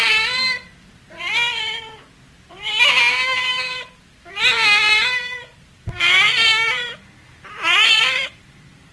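A cat meowing: seven drawn-out meows, each about a second long, separated by short pauses, with the pitch bending up and down within each call.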